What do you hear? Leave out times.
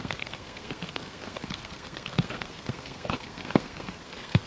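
Snow shovel scraping and scooping snow: an irregular run of crunching scrapes.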